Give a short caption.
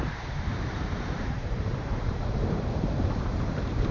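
Wind rushing over the microphone of a camera carried on a paraglider in flight: a loud, steady low rumble of buffeting air.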